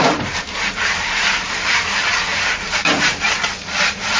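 Oil sizzling steadily under a carrot and Chinese chive pancake frying in a nonstick wok, with a few brief louder scrapes or bumps.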